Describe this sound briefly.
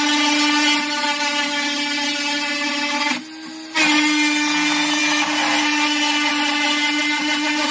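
Comgrow ROBO 3018 CNC router's spindle motor whining steadily as its engraving bit mills a pattern into a copper-clad circuit board.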